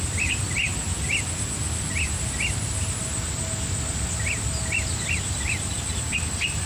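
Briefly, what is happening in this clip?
Open-air wetland ambience: a steady low wind rumble and a steady high-pitched insect drone.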